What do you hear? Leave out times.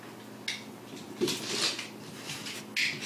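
Cats' paws and claws scrabbling and skidding on a wooden parquet floor as they pounce.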